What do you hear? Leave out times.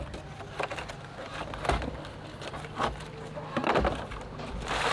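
Pruning shears snipping fruit stalks, and the hard fruits knocking against each other in a woven bamboo basket.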